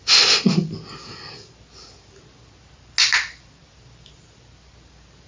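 A few sharp clicks spaced a few seconds apart, with a short rustle just after the first: the mode button on a Christmas-light controller being pressed to cycle its blink patterns.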